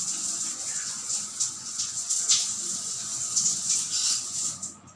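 Water running in a tiled bathroom, a steady hiss that stops about four and a half seconds in.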